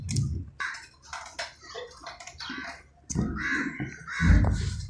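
Birds calling over and over, short harsh calls about two a second, with a low thump near the end.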